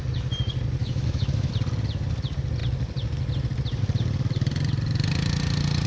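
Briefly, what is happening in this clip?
Small motorbike engine running as the bike rides along a dirt track, with a rumble of wind and road noise.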